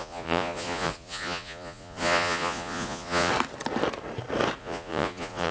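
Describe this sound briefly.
A person biting into and chewing blocks of frosty, powdery ice close to the microphone. It makes a dense, irregular run of crisp crunches that keeps going throughout.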